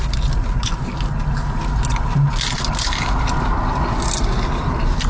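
Close-up biting and chewing of a fried birria taco, with a cluster of sharp crunches about halfway through and a few more a little later, over a low steady hum.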